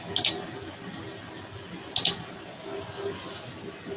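Two computer mouse clicks, one about half a second in and one about two seconds later, each a quick pair of sharp snaps, over near silence.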